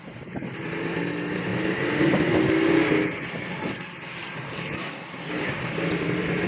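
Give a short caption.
Small motorcycle engine running under way, with road and wind noise.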